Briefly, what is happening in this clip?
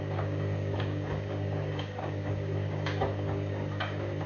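Candy Grand'O Vita washing machine in its wash phase.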